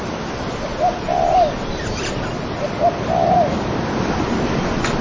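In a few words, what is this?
dove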